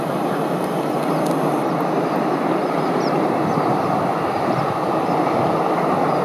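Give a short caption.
Approaching freight train: the steady rumble of an EF66 electric locomotive and its container wagons on the rails, growing slightly louder as it nears.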